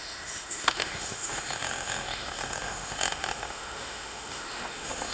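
Several birds chirping and calling, with quick series of high repeated notes near the start and again near the end. A couple of brief knocks come about a second and three seconds in.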